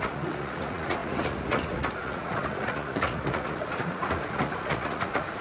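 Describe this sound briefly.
Miniature railway carriage rattling and clicking over the track, drawn by a small steam locomotive.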